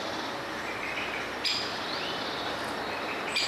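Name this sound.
woodpecker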